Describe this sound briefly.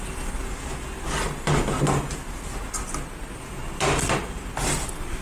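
Handling noises on a desk: a series of short knocks and rustles.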